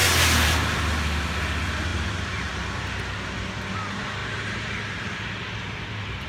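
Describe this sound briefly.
Road traffic on a rain-wet street.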